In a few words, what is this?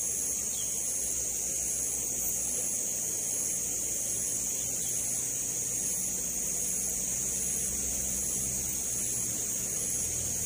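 insects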